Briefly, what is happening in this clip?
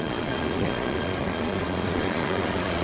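E3 series Shinkansen train rolling slowly alongside the platform as it pulls in to stop, with a steady low hum and faint whining tones.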